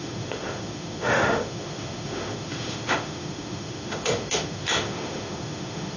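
A thin rod scraping through dirt and debris on a floor and knocking against it: a scrape about a second in, then three sharp taps in quick succession near the end, the last loudest.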